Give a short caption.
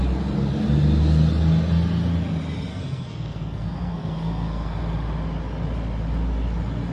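Road traffic passing close by: the engines of cars and heavier vehicles rise and fade over a low rumble.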